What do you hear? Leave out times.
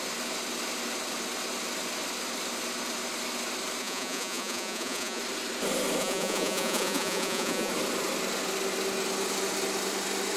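Koei Sangyo 1000-type Sato-type circular vibrating sieve running empty on test: a steady motor hum and buzz from the vibrating stainless-steel deck.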